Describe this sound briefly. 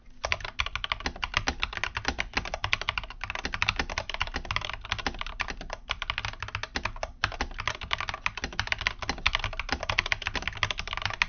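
Fast, continuous typing on a Lofree 1% mechanical keyboard with Kailh Jellyfish switches.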